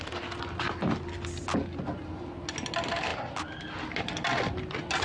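Scissors snipping and a taped plastic courier pouch crinkling as it is cut open and handled, with a few sharp clicks early on and denser rustling in the second half.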